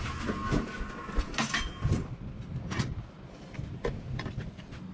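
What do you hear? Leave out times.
Motorcycle engine rumbling at idle, with irregular sharp clacks and knocks over it.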